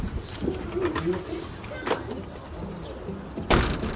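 A dove cooing a few times, soft and low. A short, loud thump comes near the end.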